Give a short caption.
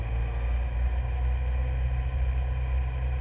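Renault engine of a Formula Renault single-seater running at speed, recorded onboard under a heavy deep rumble.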